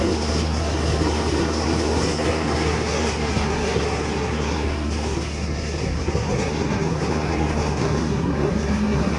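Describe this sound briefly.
Heavy engine of groundnut harvesting machinery running steadily at a constant speed, with a strong deep hum.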